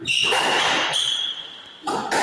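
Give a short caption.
A squash rally.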